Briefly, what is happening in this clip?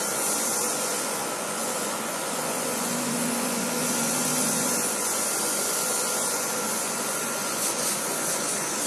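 Gas brazing torch flame hissing steadily as a joint is heated and filler rod fed in.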